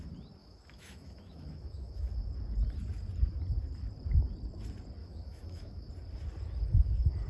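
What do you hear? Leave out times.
Meadow insects chirring steadily and high-pitched, over a low uneven rumble.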